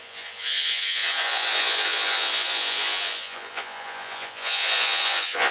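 A man blowing up a rubber balloon by mouth: one long breath of air rushing into it for about three seconds, then a shorter puff near the end.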